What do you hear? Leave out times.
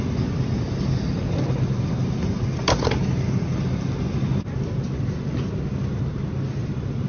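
Steady low background rumble.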